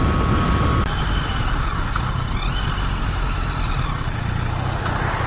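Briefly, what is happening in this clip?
Yamaha Tracer 900 GT's three-cylinder engine running under way, mixed with road and wind noise.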